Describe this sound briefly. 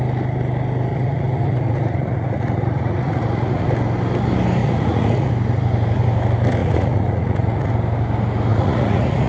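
Motorcycle engine running steadily while riding along a road, with tyre and traffic noise.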